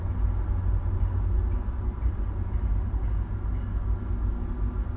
Maribor, Slovenia - one square meter: electrical box
atop the concrete wall sits one ruined electrical box, with various holes in the side in which a small microphone can be placed. all recordings on this spot were made within a few square meters' radius.